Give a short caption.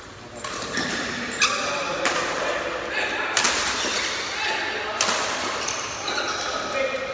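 A doubles badminton rally: rackets strike the shuttlecock in repeated sharp hits at irregular intervals, echoing in a large sports hall. Men's voices talk over the play.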